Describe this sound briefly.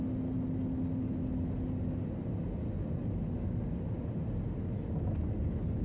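Airbus A320 landing, heard inside the cabin.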